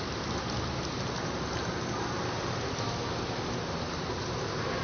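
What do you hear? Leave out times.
Water rushing and splashing steadily along a shallow water-play trough.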